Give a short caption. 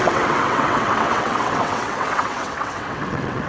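Sea waves surging.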